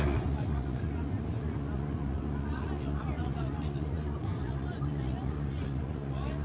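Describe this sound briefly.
Steady low engine drone from vehicles idling on a stopped dirt track, under indistinct crowd chatter.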